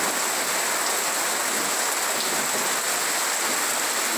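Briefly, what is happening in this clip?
Heavy rain pouring down in a steady, dense hiss, with water streaming off a roof edge and low rumbles now and then.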